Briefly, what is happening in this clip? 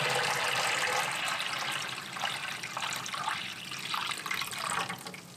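Water poured from a pitcher into a plastic sous vide tub around a glass jar, filling the water bath.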